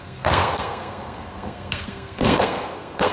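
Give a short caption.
Aerial fireworks exploding overhead: a string of sharp bangs, three loud and two fainter, each trailing off in a rolling echo.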